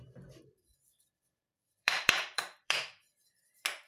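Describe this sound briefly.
Japanese handsaw cutting through a block of softwood by hand.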